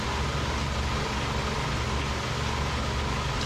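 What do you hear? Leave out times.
Steady mechanical hum with a low drone and a few steady tones, unchanging throughout.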